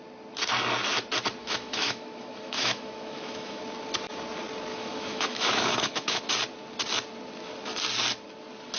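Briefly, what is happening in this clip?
Stick-welder arc struck with a sparkler as the electrode, crackling and sputtering irregularly, over a steady hum.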